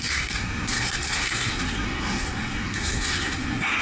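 Paper sandwich wrapper crinkling and rustling as hands unwrap it, in short bursts, the loudest near the end.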